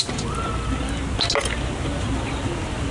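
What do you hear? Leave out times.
Scattered knocks and clicks of a kitchen knife cutting cooked quail on a wooden cutting board, with the pieces being handled into a wok.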